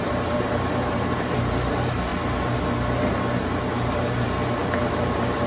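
Steady whir of a workshop machine's electric motor running, with a low mains hum.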